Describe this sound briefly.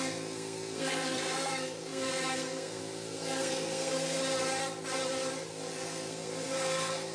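Pressure washer running with a steady hum, its water jet hissing against vinyl siding and swelling and fading as the wand sweeps across the wall.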